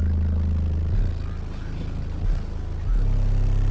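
Deep bass notes played loud through a single Skar ZVX 18-inch subwoofer in a ported box tuned to 35 Hz, driven by an Audiopipe 1800 amplifier. The notes are held steady and change pitch about a second in, then drop to a lower note about three seconds in.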